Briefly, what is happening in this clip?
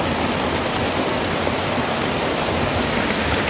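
Steady rain falling, an even hiss that holds throughout.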